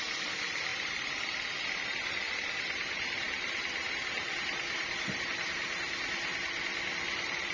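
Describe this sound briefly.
Band sawmill sawing lengthwise through a teak log: the running blade and machine give a steady, unbroken high-pitched noise throughout the cut.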